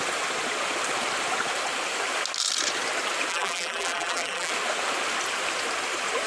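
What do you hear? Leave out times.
Steady rush of running stream water, with a few short sharp clicks from handling the opened mussel.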